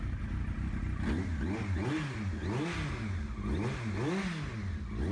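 Carburetted Yamaha YZF-R1 inline-four sport bike with a Yoshimura exhaust, idling, then revved in a series of about five quick throttle blips that rise and fall.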